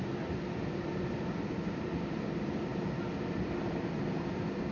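Steady interior cabin noise of an airliner taxiing: the jet engines running at low thrust, heard as an even hiss with a steady hum and a low rumble.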